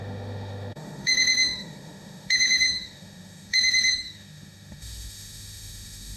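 Sage countertop oven's fan hum cuts out about a second in, followed by three short high beeps, each a rapid run of pips: the oven's end-of-cooking alert.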